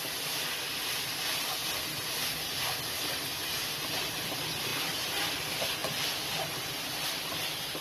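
Shredded vegetables sizzling steadily in a hot non-stick pan as they are stir-fried with a wooden spatula, with faint scraping ticks from the spatula. The sound cuts out briefly near the end.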